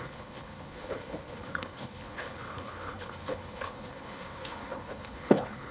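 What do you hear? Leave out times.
Scattered small clicks and rustles of hands handling electrical wires and a plastic solder butt connector, pushing the connector onto a red wire; no heat gun is running.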